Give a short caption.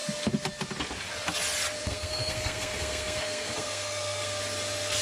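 Canister vacuum cleaner running with a steady whine as its nozzle is worked over cabin carpet.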